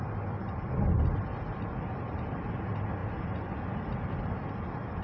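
Steady road and engine noise heard inside a car cruising on a highway, with tyre noise underneath. A short, louder low rumble comes about a second in.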